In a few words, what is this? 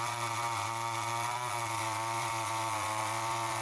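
chainsaw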